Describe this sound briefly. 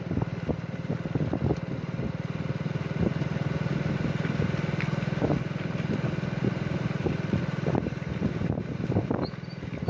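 Motorcycle engine running steadily at low speed, with wind rushing over the microphone and scattered clicks and knocks.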